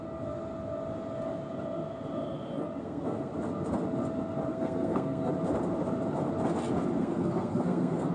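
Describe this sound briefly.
A Japanese railway crossing's warning bell rings steadily as an electric commuter train passes over the crossing, its wheels clattering on the rails.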